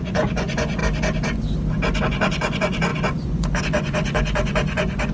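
Scratch-off lottery ticket being scratched: rapid scraping strokes across the card's latex coating, several a second, with two brief pauses.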